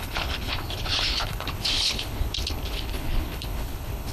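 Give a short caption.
Plastic Derwent Graphik paint pens clicking and clattering against one another and their case as they are handled and swapped.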